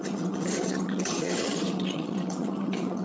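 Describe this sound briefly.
A man slurping up a mouthful of spicy noodles and chewing, with several noisy slurps.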